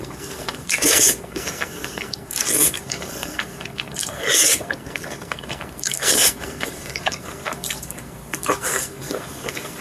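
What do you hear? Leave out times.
A person eating close to the microphone.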